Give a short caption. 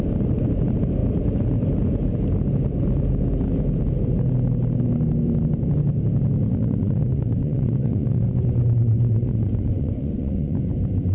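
Boeing 737-600 heard from inside the cabin during the landing rollout: a loud, steady low rumble of the CFM56 engines and the wheels on the runway.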